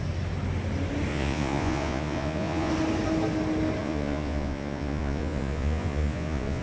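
Street traffic noise: vehicle engines running and passing, with a steady engine hum from about a half to four and a half seconds in.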